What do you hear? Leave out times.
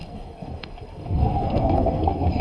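A scuba diver breathing through a regulator underwater: a hiss on each inhale alternates with the rumble of exhaled bubbles, about six breaths in all.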